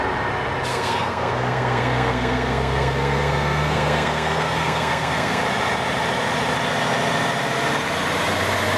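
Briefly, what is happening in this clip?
Diesel semi-trucks pulling dump trailers and passing cars on a highway: engines running and tyre noise that swell and fade with each pass-by, dipping briefly a few times.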